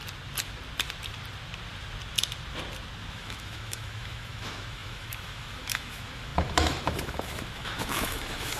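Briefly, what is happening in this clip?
Scattered light clicks and clinks from a ratcheting screwdriver and its metal bits being handled.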